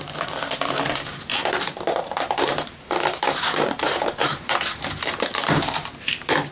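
Crumpled paper and a thin clear plastic deli cup crinkling as they are handled, with irregular crackles that stop shortly before the end.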